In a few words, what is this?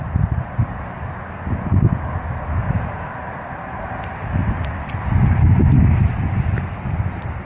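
wind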